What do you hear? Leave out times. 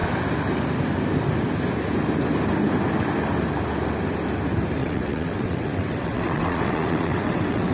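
Rough storm surf breaking against a low concrete jetty and washing across it, with seawater spilling into a hole in the broken concrete.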